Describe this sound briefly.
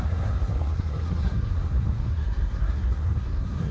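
Yamaha V3 sport bike's engine running under way, with wind and road rush.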